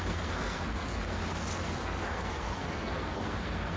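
Steady outdoor background noise: a constant low rumble under a faint even hiss, with a few faint ticks and no distinct event.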